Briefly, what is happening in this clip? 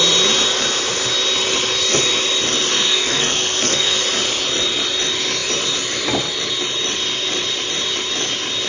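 Electric hand mixer running steadily, its beaters whipping eggs and sugar into sponge-cake batter in a glass bowl.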